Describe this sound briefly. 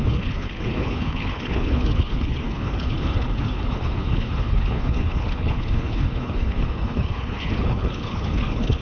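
Wind rushing over the microphone of a handlebar-mounted camera on a fast bicycle descent, mixed with tyre noise on asphalt.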